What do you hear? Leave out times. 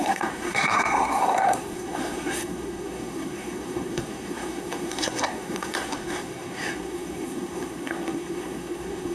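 Dishes being handled on a granite countertop: a plastic food container and a ceramic bowl knock and clink as food is moved from one to the other.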